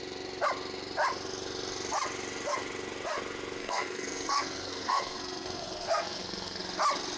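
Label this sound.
dog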